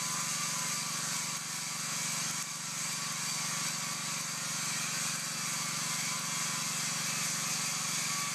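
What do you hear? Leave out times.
Stick-welding arc crackling and hissing steadily as a 1/8-inch 7018 electrode burns into the adjustment tabs.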